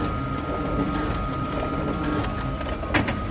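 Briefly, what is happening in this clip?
Xerox AltaLink B8055 laser printer running a print job: a steady high whine with low squeaks that come and go as paper is pulled through. The owner puts the worse squeaking and odd paper pulling down to heavy use, with the machine due for a rebuild.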